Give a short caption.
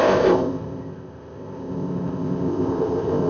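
Electric motor and five-blade propeller of an RC Spitfire heard from an onboard camera, running with a steady high whine.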